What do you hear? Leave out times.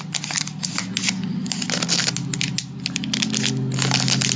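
Foil Pokémon booster pack wrapper crinkling and tearing open.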